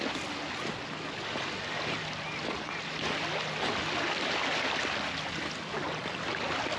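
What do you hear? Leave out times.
Small waves lapping and washing over a pebble shore, with light clicking of stones and wind on the microphone.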